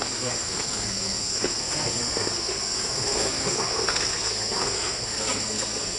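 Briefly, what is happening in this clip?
Insects calling in a steady, unbroken high-pitched drone, with a few faint clicks scattered through it.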